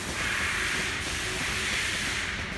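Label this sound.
hiss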